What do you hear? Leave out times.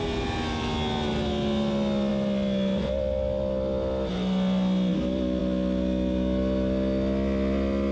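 Yamaha R1 sportbike's inline-four engine heard from onboard at racing speed, its pitch rising as it accelerates through the gears and dropping at each shift.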